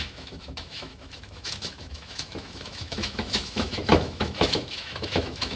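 West Highland white terriers' claws tapping and scrabbling on a tabletop as they move about on it: a quick, uneven run of clicks and scrapes, busier from about three seconds in.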